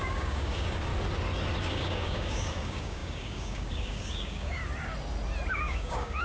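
Outdoor ambience: a steady low rumble, with a string of short, high, gliding calls in the second half.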